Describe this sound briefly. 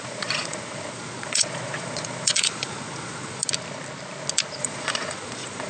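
Small hard pearls clicking against each other in a palm and against the mussel shell as they are picked out.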